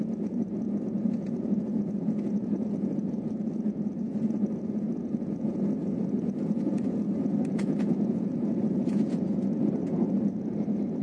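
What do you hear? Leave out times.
Airbus A320-family airliner's cabin during the takeoff roll: the jet engines at takeoff power and the runway rumble make a steady low noise, with a few faint clicks or rattles.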